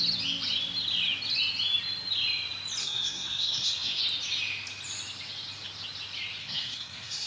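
A chorus of many birds chirping and singing over one another in quick, overlapping chirps and trills.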